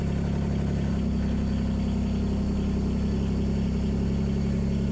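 John Deere 332 garden tractor's Yanmar three-cylinder liquid-cooled diesel running at a steady, even speed.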